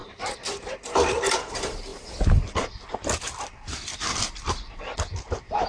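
A dog making short sounds and panting, mixed with knocks and rustling as the handheld camera moves; one heavy thump about two and a half seconds in.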